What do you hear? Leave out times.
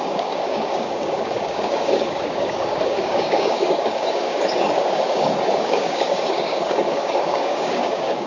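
Fast-flowing river water running steadily.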